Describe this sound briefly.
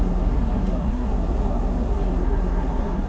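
Diesel engine of a small excavator running steadily at an even speed, loud and close.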